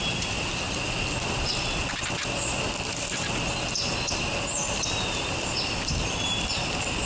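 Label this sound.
sparrow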